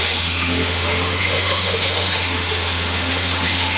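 Farm tractor's diesel engine running steadily under load with a constant low drone as it pulls a loaded trolley through mud.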